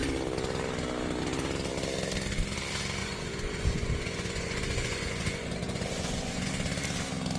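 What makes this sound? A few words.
chainsaw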